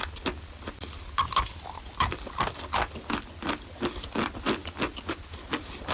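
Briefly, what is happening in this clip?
Close-up mouth sounds of someone chewing a white lump of chalk.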